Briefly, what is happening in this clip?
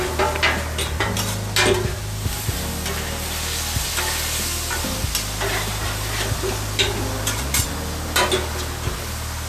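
Vegetables and scallops sizzling on a hot steel flat-top griddle while a metal spatula and fork chop, toss and scrape against the plate.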